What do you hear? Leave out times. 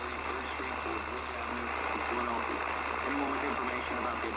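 Voice of an AM radio emergency-alert broadcast coming from a portable radio's small speaker, muffled and hard to make out under steady static hiss and a low hum.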